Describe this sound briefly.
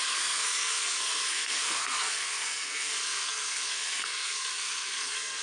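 Chicken thighs and onions sizzling in hot oil in the non-stick bowl of a Cookeo multicooker on its browning setting. A wooden spatula stirs them, with a few short knocks against the bowl.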